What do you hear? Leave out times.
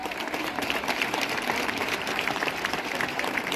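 A crowd applauding: steady, dense clapping that holds at an even level.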